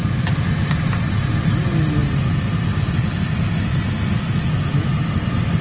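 A steady low hum, with a few light clicks about half a second and half a second in.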